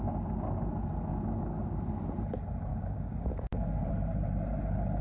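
Sailboat's engine running steadily while motoring at low wind, with water rushing past the hull. A couple of light knocks, and the sound cuts out for an instant about two-thirds of the way through.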